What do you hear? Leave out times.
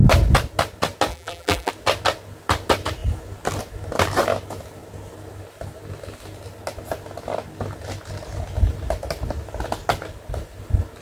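A stiff plastic blister pack and its cardboard backing card being handled and cut open with scissors.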